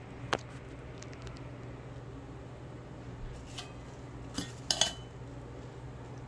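Metal tongs and kitchen scissors clinking against a ceramic platter as braised semi-dried pollock is cut apart: a few sharp clicks, the loudest a double clink about five seconds in, over a steady low hum.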